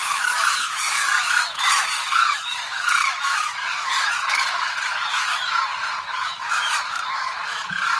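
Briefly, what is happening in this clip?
A large flock of demoiselle cranes calling together: a dense, continuous chorus of many overlapping calls.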